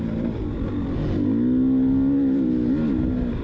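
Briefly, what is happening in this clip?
Enduro dirt bike engine under hard riding.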